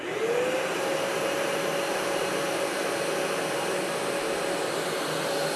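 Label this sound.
shop vacuum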